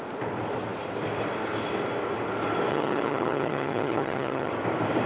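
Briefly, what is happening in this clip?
A diesel train carrying Sanriku Railway railcars runs across a girder bridge, growing steadily louder as it approaches, with a faint high whine from the wheels. A river rushes underneath.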